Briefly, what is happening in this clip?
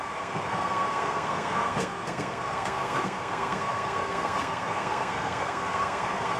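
Steady whir of running server-rack equipment cooling fans, with a constant high-pitched whine over the noise. A few faint knocks come from handling the battery pack.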